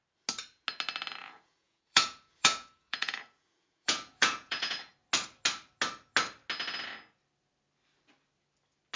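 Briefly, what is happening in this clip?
Hand hammer striking a hot bar on a steel anvil.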